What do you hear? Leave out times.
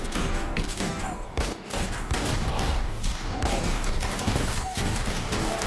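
Continuous battle gunfire.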